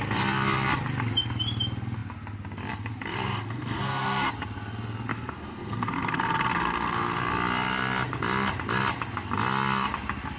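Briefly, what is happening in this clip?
Small dirt bike engine running and revving up and down as the bike rides around, its pitch rising and falling repeatedly.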